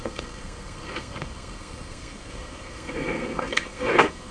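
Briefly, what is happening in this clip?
Paper being handled and cut with scissors: faint rustles.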